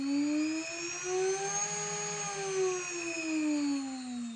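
G-Penny water-cooled high-speed spindle motor, fed from a variable-frequency drive, spinning up with a rising whine that levels off about two seconds in and then starts winding down near the end. It is running dry for a short bench test, without its cooling water.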